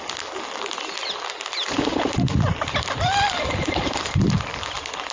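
Rose-ringed parakeets feeding on grain: many quick clicks of beaks pecking, a couple of soft bursts of wing flapping, and a short call from one bird near the middle.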